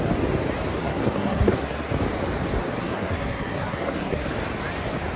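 Ocean surf washing steadily onto a sandy beach, with wind buffeting the microphone.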